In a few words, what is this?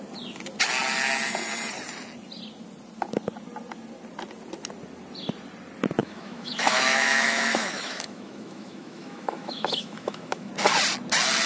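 electric screwdriver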